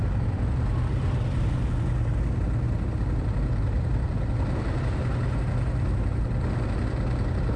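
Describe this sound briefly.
Kawasaki ZX-9R's inline-four engine idling steadily in a dense low rumble, with other motorcycles idling around it.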